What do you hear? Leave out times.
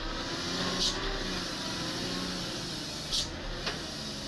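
Loaded sand truck's diesel engine running at low speed as it creeps past close by, its pitch wavering up and down.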